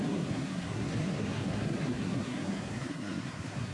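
Rolling thunder: a long, low rumble that slowly fades away.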